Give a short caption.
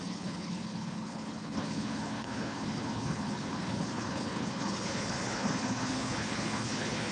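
An engine running steadily: a constant low hum with hiss above it, its tone and loudness shifting a few times.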